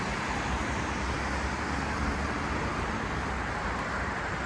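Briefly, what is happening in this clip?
Steady rush of distant road traffic, swelling and fading a few times as vehicles pass.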